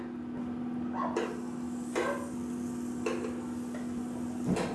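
Metal seekh skewers knocking and clinking against the metal rim of a charcoal grill as they are laid across it one after another, five sharp knocks about a second apart.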